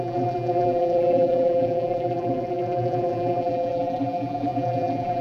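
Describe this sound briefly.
Bobcat skid-steer loader's engine running steadily under load, heard from the operator's seat.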